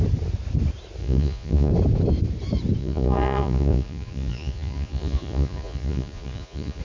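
Wind buffeting the microphone in uneven gusts of low rumble, strongest in the first half. A short pitched call sounds about three seconds in.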